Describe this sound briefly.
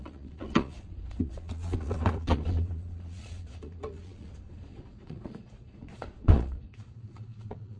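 Kitchen handling sounds.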